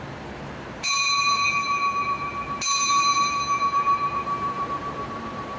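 Small altar bell struck twice, about a second and a half apart, each stroke ringing on with a clear high tone that slowly fades. It is rung as the priest drinks from the chalice at communion.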